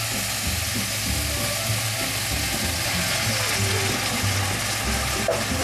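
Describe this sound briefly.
Olives sizzling in hot olive oil in a stainless steel frying pan, a steady hiss.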